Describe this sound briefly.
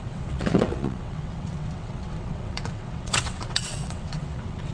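Aero Precision EPC-9 9mm pistol-caliber carbine being handled and readied, with its Magpul bipod: a scattering of sharp metallic clicks and clacks.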